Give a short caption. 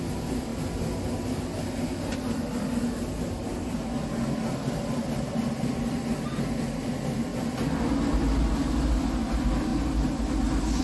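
Steam locomotive working hard, heard from inside the cab by its open firebox.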